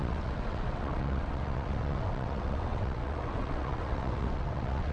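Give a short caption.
Steady driving noise from a moving car: tyre rumble and wind.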